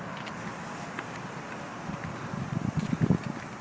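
Night street ambience: a steady low hiss of distant traffic, with wind buffeting the phone's microphone in irregular low gusts during the last second and a half.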